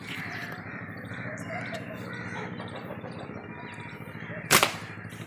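Birds chirping and crows cawing over a steady low hum, with one sharp knock about four and a half seconds in.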